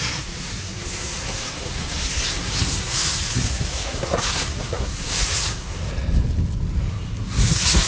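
Wind buffeting the microphone with a steady low rumble, and several short bursts of dry reeds and grass rustling as someone pushes through them, from about three seconds in and again near the end.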